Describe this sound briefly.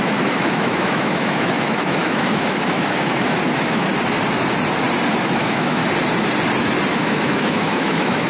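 Swollen, muddy floodwater torrent rushing and churning: a steady, loud rush of water.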